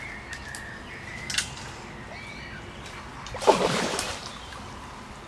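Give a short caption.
Water splashing as a hooked carp thrashes at the surface beside the landing net.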